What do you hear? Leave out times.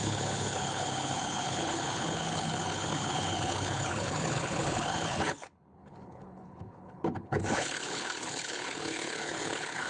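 Power drill with a twist bit boring through the steel floor pan of a 1960s Morris Minor. It runs in two long stretches.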